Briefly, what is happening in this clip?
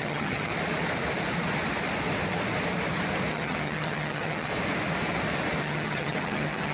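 Shallow rocky creek running over stones, a steady even rush of water.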